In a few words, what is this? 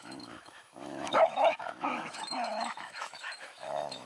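dog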